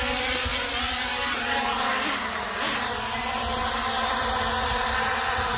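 Holy Stone HS720E quadcopter drone's brushless motors and propellers giving a steady, many-toned buzz as it comes down onto its landing pad, the pitch wavering slightly partway through.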